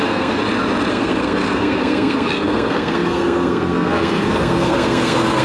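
A pack of sport-class racing trucks at speed on an oval track, their engines droning together in one continuous mass. About three and a half seconds in, a single clear, steady engine note stands out, and the sound grows slightly louder toward the end.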